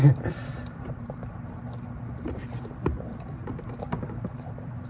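Nine-day-old Boston terrier puppy suckling at its mother's teat: scattered small clicks and smacks over a steady low hum.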